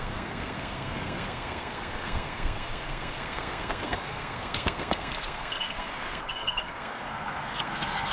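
Outdoor ambience: a steady hiss with a few short, high bird calls in the second half.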